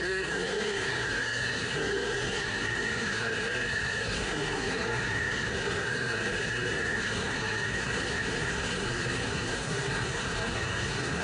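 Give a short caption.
Sportbike engine heard from an onboard camera. First comes a dull, deep rumble of riding at speed.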